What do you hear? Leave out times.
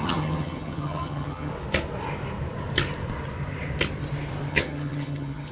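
Paintball markers firing.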